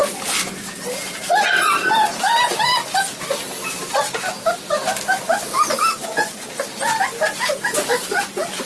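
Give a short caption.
A litter of one-month-old puppies whimpering and yipping: many short, high cries from several pups at once, overlapping.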